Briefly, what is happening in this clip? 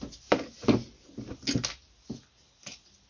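Scattered knocks and clicks of rusty steel parts being handled on a wooden bench.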